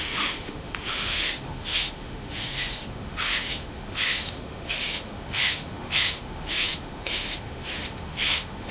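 A brush drawn through a tabby cat's fur in repeated short swishes, about two strokes a second.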